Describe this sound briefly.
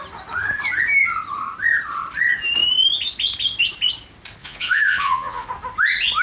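White-rumped shama singing: a long run of varied whistled phrases, swooping up and down in pitch, broken by short pauses.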